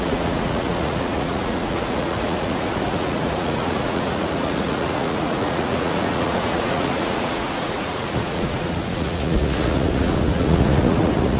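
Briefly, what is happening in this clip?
Steady rushing of ocean water, like surf, swelling and easing slowly.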